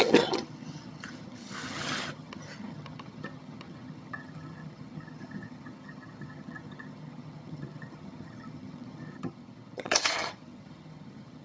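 Small hard objects clinking and rattling, likely fly-tying tools being handled at the vise. There is a cluster of clatter right at the start and another about nine and a half seconds in, a short hiss about one and a half seconds in, a few lone ticks, and a low steady hum underneath.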